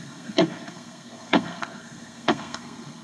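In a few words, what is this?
tennis ball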